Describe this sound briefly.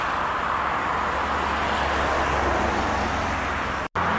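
Steady hiss and hum of traffic on a four-lane highway: cars, motorcycles and trucks driving past.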